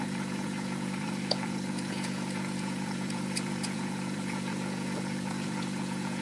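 A steady low hum with a few faint ticks: quiet room background with no clear event.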